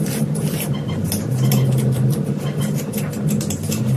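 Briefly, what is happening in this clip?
Comb raking through coily natural hair, faint quick repeated scratchy strokes as it detangles hair left uncombed for months.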